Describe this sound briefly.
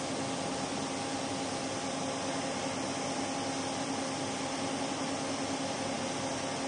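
Steady hum and hiss of running machine-shop equipment, with several constant tones under an even rush of noise.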